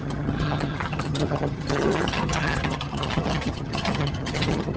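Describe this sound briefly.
Wind buffeting the microphone on a small boat.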